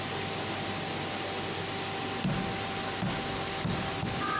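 Volvo XC60 chrome window trim being pressed by hand into the door frame on its pre-bent clips: about four sharp knocks in the second half, over a steady workshop hum with a thin high tone.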